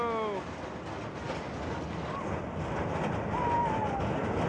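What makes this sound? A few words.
roller coaster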